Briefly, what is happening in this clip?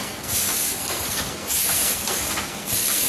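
Cornetto cone filling machine running.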